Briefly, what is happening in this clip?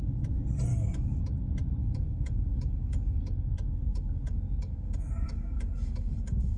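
Pickup truck driving slowly, heard from inside the cab: a steady low engine and road rumble, with a string of light, irregular clicks.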